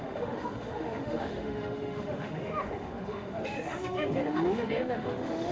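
Crowd chatter: many adults and children talking at once. A high voice rises above the babble about two and a half seconds in and again a second later.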